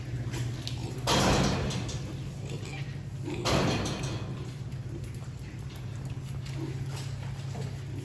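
Two short loud bangs, about one and three and a half seconds in, over a steady low hum.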